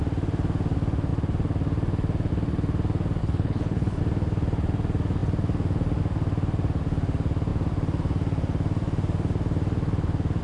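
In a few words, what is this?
engine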